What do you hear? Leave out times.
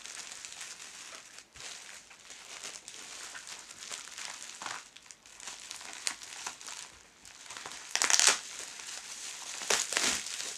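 Bubble wrap and clear plastic packaging crinkling and crackling in irregular handfuls as it is pulled off and crushed from a boxed set of books.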